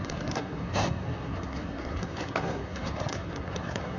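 Plastic packaging being handled and opened by hand: a short crinkle about a second in, a sharp click just past the middle and a fainter tap near the end, over a steady background hiss.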